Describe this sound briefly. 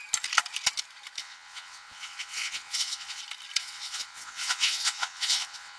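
Hands handling and turning a 3M MP8635 projector's plastic housing on a table: irregular light clicks, taps and scrapes of plastic.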